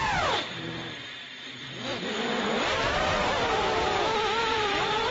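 FPV quadcopter's brushless motors and propellers whining, heard from the quad's own camera. The whine rises, then falls away sharply about half a second in and stays low for about two seconds. It then climbs back and wavers up and down in pitch as the throttle changes.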